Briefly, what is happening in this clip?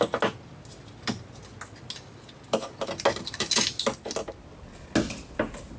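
Gloved hands handling and pressing a car door's black plastic evaporation barrier against the inner door panel: irregular crinkling, rustling and light clicking, with a few louder knocks.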